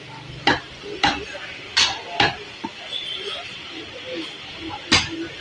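Butcher's cleaver chopping beef on a wooden log block: about six sharp chops, four in quick succession, then a pause of nearly three seconds before two more near the end.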